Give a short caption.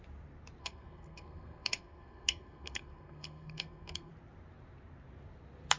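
Pressure flaking a flint point with a hand-held pressure flaker: irregular sharp clicks and snaps as small flakes pop off the stone's edge, a few louder snaps among many light ticks.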